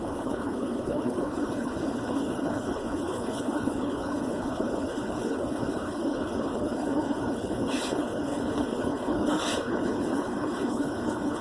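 Window air-conditioning unit running with a steady hum and rush of air, with a few faint clicks about two-thirds of the way through.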